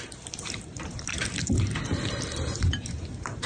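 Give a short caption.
Chopsticks tossing sauce-coated wide hand-pulled noodles in a bowl: irregular wet squishing and sticky smacks, with a few dull thuds.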